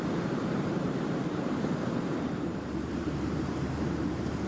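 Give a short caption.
Steady engine and airflow noise of a Boeing 737 in flight, heard inside the passenger cabin.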